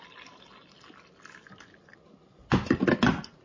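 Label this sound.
pouring coffee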